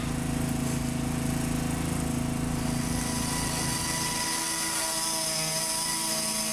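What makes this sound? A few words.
power tool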